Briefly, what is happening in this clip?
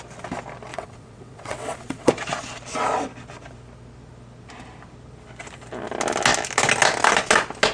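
Plastic candy-kit packaging crinkling and rustling in the hands as the bag is pulled out of its cardboard box and torn open.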